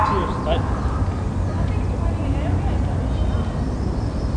Hampstead Heath, London - Hampstead Heath
Near the big dead tree
19°C
6 km/hr 120